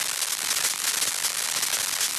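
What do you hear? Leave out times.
Ground fountain fireworks spraying with a steady hiss.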